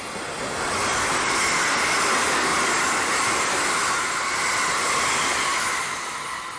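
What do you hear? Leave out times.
Trains passing at a rail yard: a freight train rolls by with a few wheel clicks over rail joints.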